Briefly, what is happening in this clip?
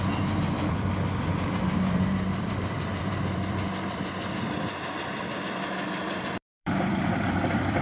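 Tracked Kubota rice combine harvester running steadily while harvesting: a steady engine hum under the noise of its working machinery.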